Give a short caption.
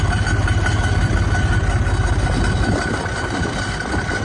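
Massey Ferguson 135 tractor's three-cylinder Perkins diesel running steadily under way, heard from the driver's seat.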